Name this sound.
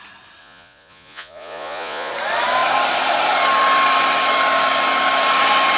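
hair dryer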